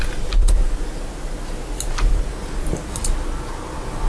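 A few faint computer mouse clicks, coming roughly in pairs, over a low background hum.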